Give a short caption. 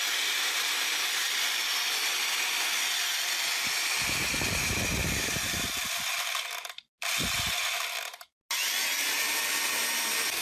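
Restored Hiroshima 100 V electric chainsaw running at speed, its motor and chain making a steady whir in several stretches broken by sudden stops.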